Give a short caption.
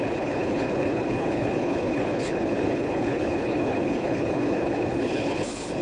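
Class 20 diesel locomotive's English Electric eight-cylinder engine running with a steady high turbocharger whistle over the engine noise.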